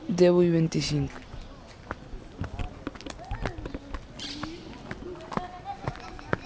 Soundscapes > Urban
20251118 PatiTramuntana AdriaMolina
Urban, Ambience, SoundMap